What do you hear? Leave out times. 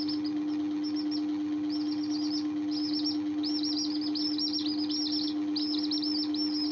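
Baby chicks peeping without pause, a quick run of high, falling peeps, over a steady low hum.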